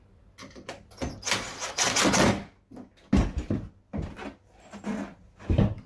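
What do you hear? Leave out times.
Cordless driver running in three short bursts as it drives Phillips screws into a uPVC door's locking rail, with small clicks and knocks of handling in between.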